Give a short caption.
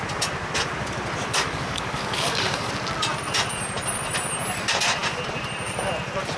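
A motor vehicle engine idling close by, a steady low rumble with an even pulse. Several short sharp clicks sound over it.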